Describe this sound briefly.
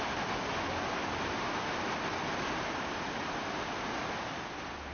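Steady rushing of small waterfalls pouring over a limestone barrier into a lake.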